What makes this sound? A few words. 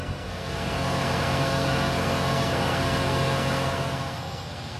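train engine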